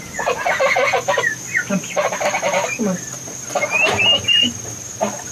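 Young chickens clucking in short bursts, with a few high rising peeps a little after three and a half seconds in.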